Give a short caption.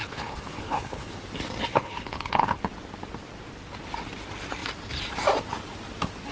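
Pages of a photobook being turned by hand.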